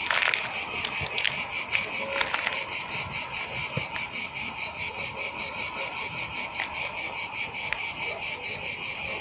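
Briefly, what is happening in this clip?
Cicada singing.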